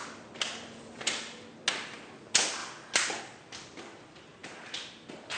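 A series of sharp knocks, about one and a half a second and slightly irregular, each trailing off with an echo, over a faint steady hum.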